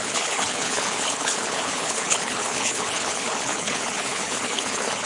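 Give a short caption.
Steady rain falling on wet stone paving.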